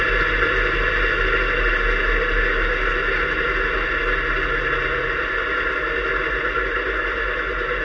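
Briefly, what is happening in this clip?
Fairchild J44 turbojet running, heard through the mounting frame from inside a waterproof camera case, so it comes across muffled, with the engine's internal whine and vibration rather than the exhaust blast.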